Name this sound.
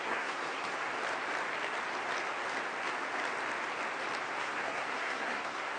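applause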